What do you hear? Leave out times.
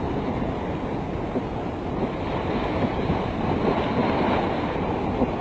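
Steady rushing noise of wind and water, without distinct events.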